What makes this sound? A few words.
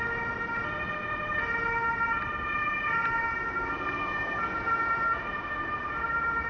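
siren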